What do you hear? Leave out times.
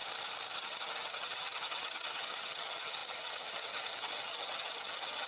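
Top Fuel dragster's supercharged nitromethane V8 idling with a loud, steady, rough rumble.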